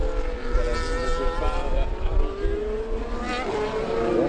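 Formula 1 cars' turbocharged V6 hybrid engines running on track, several engine notes overlapping, their pitch rising and falling as the cars accelerate and pass.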